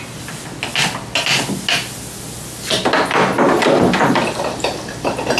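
Knocks and clatter of brewing gear being handled: an oxygenation wand and its tubing drawn out of a glass carboy and set aside. A few single knocks, then a busier run of clatter from about three seconds in.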